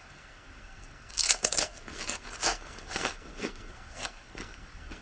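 Crunchy chewing of thick-cut, ridged Calbee potato chips: about ten sharp, irregular crunches, starting just over a second in and easing off near the end.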